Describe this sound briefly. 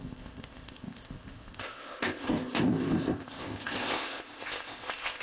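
Wood burning in a small steel ammo-can stove.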